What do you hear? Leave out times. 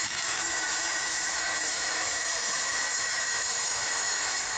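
Super Farm class diesel pulling tractor running at full throttle under heavy load as it drags a weight-transfer sled, a loud steady engine sound with a constant high whine over it.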